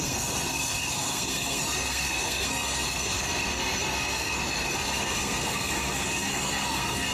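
Excavator-mounted FINE Breaker EX-Drill 300 hydraulic rock drill hammering its drill rod down into rock, a loud continuous rapid hammering. The sound changes abruptly near the end.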